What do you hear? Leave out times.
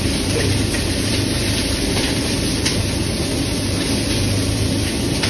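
Broccoli florets sizzling in a pan on high heat, with scattered faint crackles, over a steady low hum.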